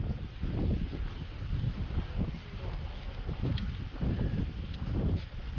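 Wind buffeting the microphone of a camera on a moving bicycle: a loud, uneven low rumble that surges and eases every second or so.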